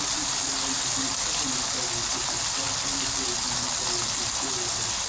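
Beefburgers with pineapple rings and banana slices sizzling steadily in a frying pan.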